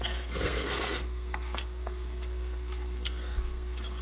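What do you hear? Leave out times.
A person eating rice noodles with chopsticks.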